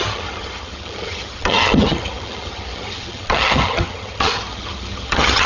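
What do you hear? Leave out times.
Steel splitting wedges being driven into a log with an axe.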